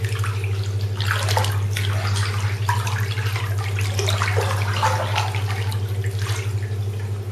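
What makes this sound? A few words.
bath water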